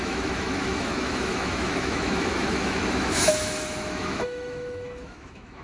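Steady rumble inside an R62A subway car, then a short hiss and the two-tone door chime, a higher note followed by a lower a half, about three seconds in, signalling the doors are about to close; the car is quieter after the chime.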